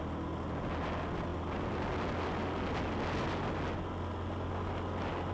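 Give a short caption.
Quad bike engine running at a steady cruising speed.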